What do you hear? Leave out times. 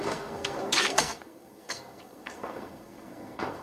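BMX bike on a wooden ramp: tyres rolling on the boards, with a string of sharp knocks and clatters as the bike and rider hit the wood.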